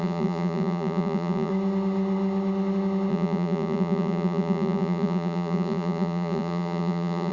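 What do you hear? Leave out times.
Electric motors and propellers of a radio-controlled multirotor drone humming steadily at an even pitch in flight, picked up close by an onboard camera.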